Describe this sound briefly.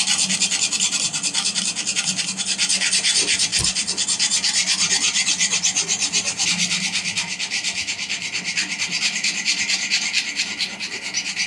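Hand sanding a 1070 carbon-steel knife blade with 150-grit sandpaper on a block, a rough cleanup of freshly filed bevels: a rapid, rasping rub of back-and-forth strokes.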